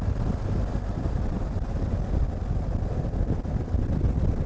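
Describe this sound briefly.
Wind rushing over the camera microphone, with a BMW R1250 GSA's boxer-twin engine running underneath as the motorcycle rides along.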